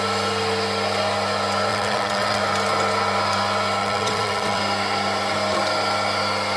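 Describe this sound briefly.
Small benchtop metal lathe running steadily, its motor humming, while the tool cuts the workpiece with a scraping, rasping sound, broken by several short bursts of higher hiss.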